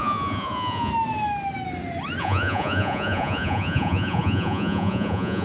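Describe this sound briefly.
Fire engine siren wailing in slow rising and falling sweeps, growing louder as it approaches.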